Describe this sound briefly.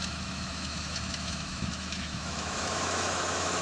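Tractor engine running steadily while it pulls a row-crop corn planter.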